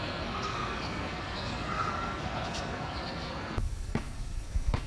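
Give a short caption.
A basketball dribbled on asphalt.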